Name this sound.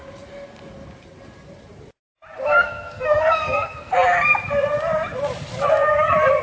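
hounds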